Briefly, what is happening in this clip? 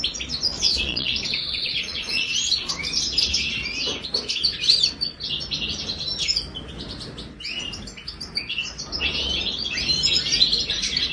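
Major-type European goldfinches singing and twittering: a fast run of high, tinkling chirps and trills, with a couple of short breaks.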